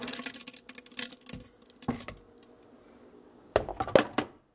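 Blended tomato pulp being scraped out of a food processor bowl into a stainless steel stock pot: a run of small clicks and scrapes, then a few louder knocks about four seconds in.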